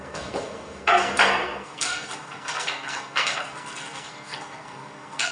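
Several sharp metallic clinks and knocks of steel parts and tools being handled on a steel welding cart table.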